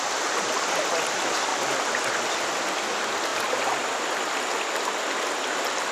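Shallow river flowing over a stony bed: a steady, even rush of moving water.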